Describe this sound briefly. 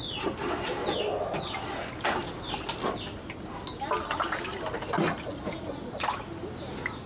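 Water sloshing and dripping as small sea fish are rubbed clean by hand in a metal basin, with occasional knocks against the basin.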